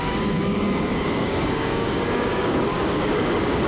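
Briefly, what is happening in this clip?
Honda Fireblade SP's inline-four engine pulling hard at high speed, heard from on board the motorcycle over a heavy rush of wind. Its pitch climbs steadily for most of the stretch.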